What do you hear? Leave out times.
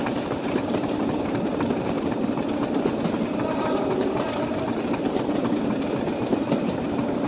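English Electric Class 40 diesel locomotive working a train, its 16-cylinder engine running with the class's characteristic high turbocharger whistle.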